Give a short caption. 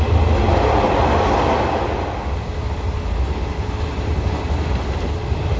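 JNR 113 series electric train running, a loud steady low rumble.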